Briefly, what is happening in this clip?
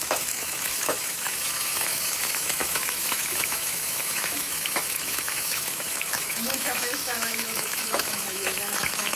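Small fish (chimbolas) frying in oil in a nonstick pan: a steady sizzling hiss with scattered pops and crackles.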